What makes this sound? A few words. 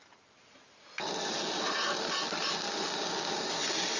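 frying pan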